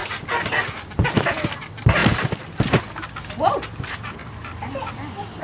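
Feet and hands thudding on a trampoline bed during a handspring attempt, several thuds in a row with the loudest about one and a half seconds in.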